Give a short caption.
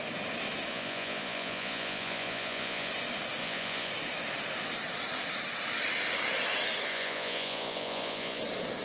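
Simjet 2250 model gas turbine of a Boomerang Elan RC jet in flight: a steady jet whine and rush with a high whistle.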